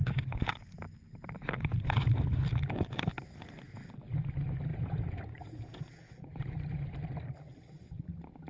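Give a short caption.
Scuba regulator breathing underwater, heard through a waterproof camera housing.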